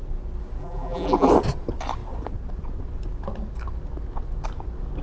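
Close-up eating sounds of ramen noodles: a loud slurp about a second in, then chewing with short wet clicks and smacks.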